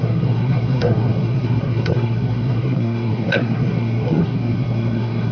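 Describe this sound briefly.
A steady low hum of running machinery, with a handful of sharp metallic clinks from hand tools working at the truck's battery terminals.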